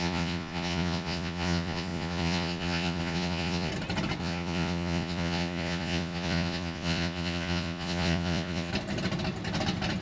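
Drag car engine idling, loud and steady.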